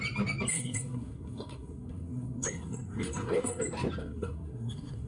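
Heavy fabric curtains being pushed aside by hand: rustling with two clusters of short, squeaky scrapes and clicks, one at the start and one about three to four seconds in.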